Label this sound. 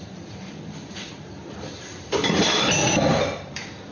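kitchenware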